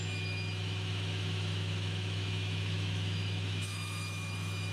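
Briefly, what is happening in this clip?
Table saw switched on.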